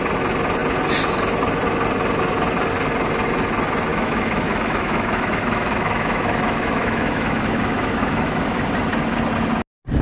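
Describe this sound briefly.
An engine running steadily.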